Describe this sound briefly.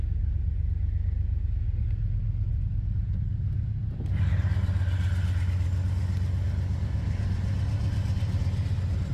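Diesel locomotives and a freight train rolling past in heavy rain.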